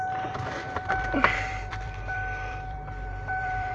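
The car's dashboard warning chime repeating about once a second, each tone ringing on into the next, over the low hum of the freshly started engine idling.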